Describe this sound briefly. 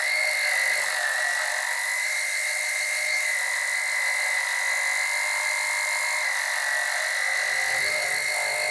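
Wood lathe spinning a large disc while a sanding board is pressed flat against its face: a steady high-pitched whine that wavers slightly now and then, over a hiss.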